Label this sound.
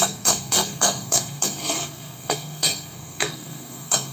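skimmer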